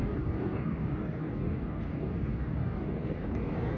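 Subway train running, heard from inside the carriage as a loud, steady rumble.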